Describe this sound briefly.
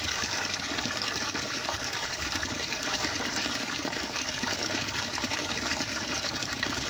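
Steady rushing of running water, even and unbroken throughout.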